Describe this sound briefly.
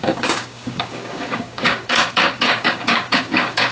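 Small plastic lid screws clicking and rattling as they are handled and screwed into the corners of a plastic enclosure lid.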